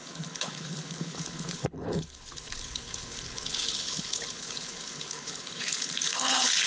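Breaded white perch fillets frying in shallow oil in a pan, a steady sizzle that grows louder about five and a half seconds in, after a fillet is turned over with metal tongs. A single sharp click comes about one and a half seconds in.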